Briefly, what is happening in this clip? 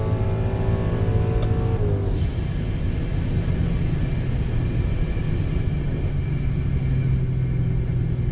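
Ram pickup's Hemi V8 at full throttle on a drag run, heard from inside the cab.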